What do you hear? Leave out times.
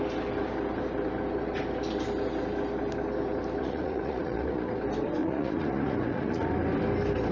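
Mercedes-Benz O 530 Citaro bus's OM 906 hLA six-cylinder diesel idling steadily, heard from inside the passenger cabin, with small rattles and clicks.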